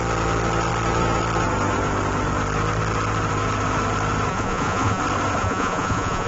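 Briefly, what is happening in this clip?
Can-Am Renegade ATV's V-twin engine running hard under throttle, heard from on board.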